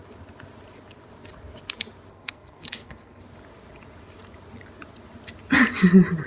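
Ragdoll cats licking and lapping liquid Ciao Churu treat from a squeeze tube, with faint wet licking and smacking clicks. A short, louder voice-like sound comes near the end.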